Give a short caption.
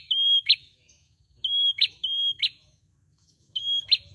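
A caged prenjak, a small rufous-capped tailorbird, calling in sharp, high chip notes. It starts in short groups of two or three notes with pauses.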